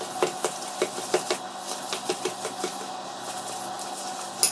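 A spatula stirring and scraping butter and sugar in a stainless steel mixing bowl, with irregular light knocks and scrapes against the bowl's side, a few a second: creaming the butter and sugar for a cake batter.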